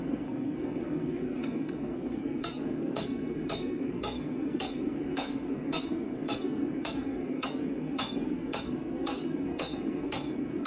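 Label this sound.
forging hammer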